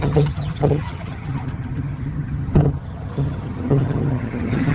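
Wind rumbling on the microphone of a camera mounted on a moving canoe, with three sharp knocks on the hull. Water swishes near the end.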